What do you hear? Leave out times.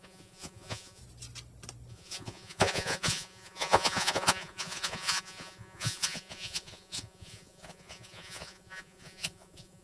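Cardstock and paper card panels being handled on a craft table.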